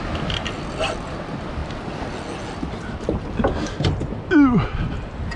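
Wind buffeting the microphone over lapping water, with a few light knocks, and near the end a man's short, falling grunt of effort as he strains against a hooked fish on the rod.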